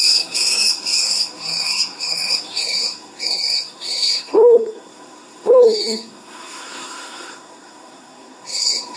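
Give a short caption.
Bird of prey calling.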